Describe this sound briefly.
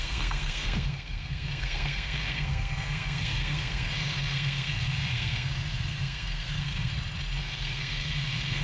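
Zip line trolley's pulley wheels rolling along the steel cable at speed: a loud, steady rolling whir with a deep hum underneath.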